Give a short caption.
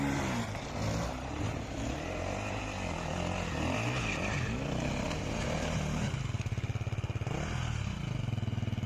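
Enduro dirt bike engine revving up and down repeatedly as the bike climbs a rocky, rooty forest trail.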